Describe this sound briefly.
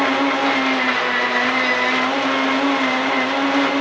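Vitamix Ascent A3500 blender motor running at high speed with the 48-ounce AER disc container, muddling lemon and lime slices with ice in water.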